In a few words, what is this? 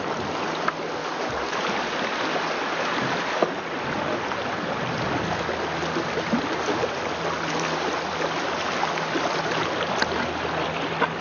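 river water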